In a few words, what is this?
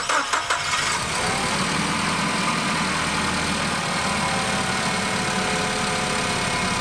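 forklift engine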